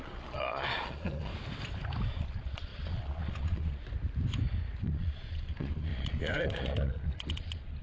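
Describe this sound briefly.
Steady low rumble of wind on the microphone and water around the kayak.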